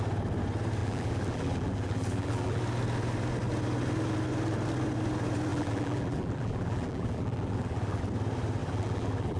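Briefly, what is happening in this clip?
Four-wheeler ATV engine running steadily while riding along a dirt trail: a constant low drone with a fainter whine that rises and falls a little now and then.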